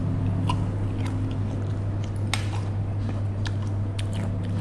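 Close-up chewing of shrimp pad thai with bean sprouts, with small clicks of chopsticks and food against the plate. One sharper click comes about two and a half seconds in.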